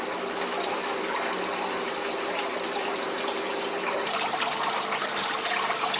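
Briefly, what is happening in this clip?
Water pouring through a PVC pipe into a plastic tote, a steady running and splashing. The sound shifts abruptly a few times.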